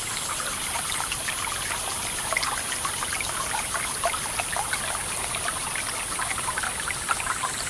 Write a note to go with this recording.
Brook, small stream, Sound of water, Zoom H2n MS+XY+Spatial audio